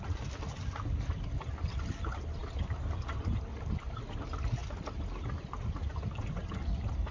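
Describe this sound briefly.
Steady wind rumble on the microphone over a choppy lake, with small wind-driven waves lapping and trickling.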